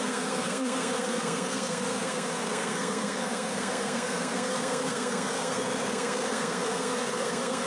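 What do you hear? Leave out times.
A swarm of honeybees buzzing, a steady, low, many-winged hum, as the swarm moves into a new hive.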